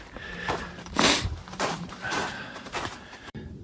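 Footsteps crunching in snow on a hiking trail, five steps about half a second apart, the second the loudest, made by a hiking boot fitted with a rubber slip-on snow traction device.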